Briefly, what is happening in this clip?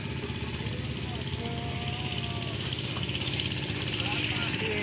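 A small engine runs steadily throughout.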